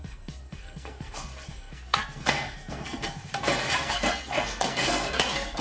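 A metal spoon clinking and scraping against a small glass bowl as powder is stirred. There are a few scattered clicks at first, then quick, busy clinks from about two seconds in, loudest in the second half.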